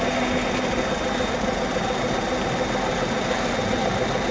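Steady vehicle engine hum with an even hiss, unchanging throughout.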